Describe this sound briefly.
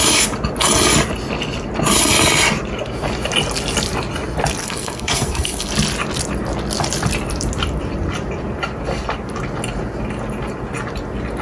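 Close-miked eating of black-bean instant noodles and cold soup: steady chewing with many small wet clicks.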